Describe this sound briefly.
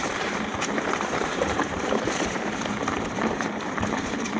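Mountain bike rolling downhill over a rough, stony trail: tyres crunching on loose rock, with a dense rattle of small clicks and knocks from the bike.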